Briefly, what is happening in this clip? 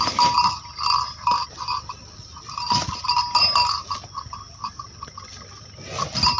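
Small metal bells on a bull's neck and head gear jingling in irregular shakes as the bull tosses its head, with quiet gaps between the bouts.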